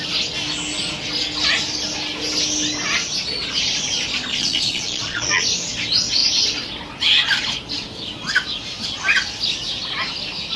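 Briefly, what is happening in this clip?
Many small birds chirping and twittering without a break.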